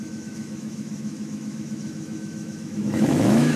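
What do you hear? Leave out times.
2000 Mercury Grand Marquis V8 idling steadily through a dual exhaust with single-chamber Flowmaster mufflers.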